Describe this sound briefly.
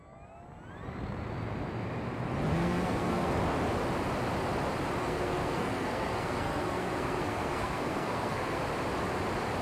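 Brushless electric motor and propeller of a 3D-printed RC aerobatic plane, heard from a camera mounted on the plane: a low whine gliding up and down in pitch.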